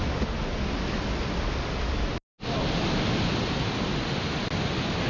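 Steady rushing roar of the Pailón del Diablo waterfall, loud and continuous, broken by a moment of total silence just before halfway, after which it resumes.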